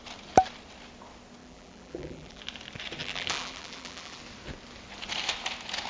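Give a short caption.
Hands working among a potted begonia's stems and the LECA expanded-clay pebbles in its pot.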